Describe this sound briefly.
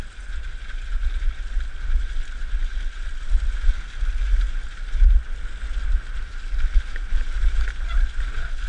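Wind buffeting and bumping on a helmet-mounted camera microphone during a fast mountain bike descent over a rough dirt trail, heard as a heavy, uneven rumble. A steady high whine runs underneath.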